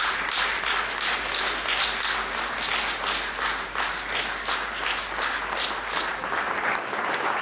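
Audience applauding, many hands clapping together in a dense, steady patter.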